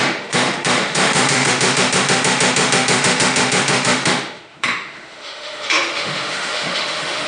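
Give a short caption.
A Hattersley & Davidson spring power hammer of about 100 weight striking.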